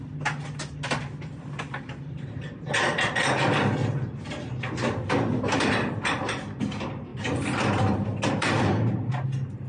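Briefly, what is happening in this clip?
Steel sectional garage door rattling and clanking in its metal tracks.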